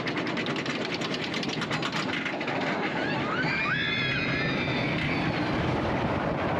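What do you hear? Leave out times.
Iron Gwazi, a Rocky Mountain Construction hybrid roller coaster, heard on board.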